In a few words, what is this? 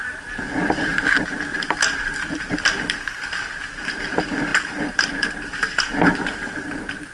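paintball marker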